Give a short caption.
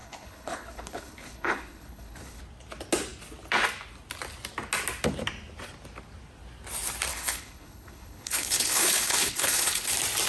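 Scattered clicks and taps of a film camera and its case being handled.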